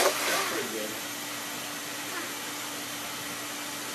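A cast net landing on the water in one short splash, right at the start.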